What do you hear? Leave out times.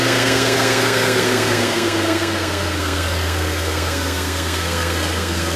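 A boat travel lift's engine running steadily as the lift drives across the yard with a boat hanging in its slings.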